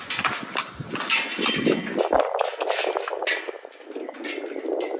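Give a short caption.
Metal pipe-panel gate being unlatched and swung open.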